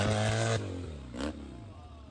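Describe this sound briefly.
Vintage trials motorcycle engine revving up and down in short blips as it is ridden through a rocky section.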